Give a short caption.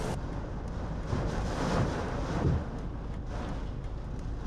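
Hurricane wind and heavy rain against a car, heard from inside the cabin.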